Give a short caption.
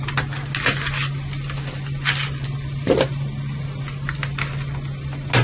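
Scattered light plastic clicks and taps as the undervoltage release and shunt trip modules of an Eaton Series NRX circuit breaker are unlatched and lifted out of their plastic accessory tray, over a faint steady low hum.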